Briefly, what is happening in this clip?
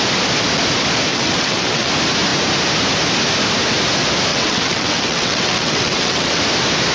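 Steady, even static hiss with nothing else standing out.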